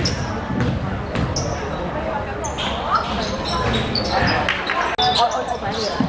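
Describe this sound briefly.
Indoor basketball game: a ball bouncing on a wooden court with sharp knocks, over shouts from players and spectators echoing in the hall.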